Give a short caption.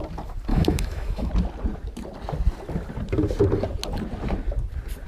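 Wind buffeting the microphone over sea and boat noise, with a few sharp clicks and knocks as a spinning reel is cranked against a hooked fish.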